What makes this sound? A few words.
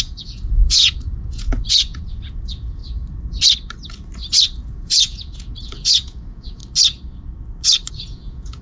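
sparrow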